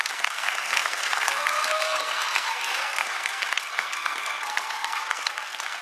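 Audience applauding, a dense patter of many hands clapping, with a few drawn-out calls rising over the clapping.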